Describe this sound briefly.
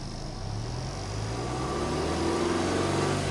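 Subaru Legacy 2.0 GT's turbocharged EJ20 flat-four exhaust, heard at the twin tailpipes, idling steadily.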